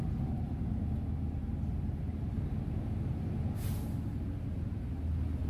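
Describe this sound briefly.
City bus engine and road rumble heard from inside the bus while it drives, with engine tones that drift up and down a little.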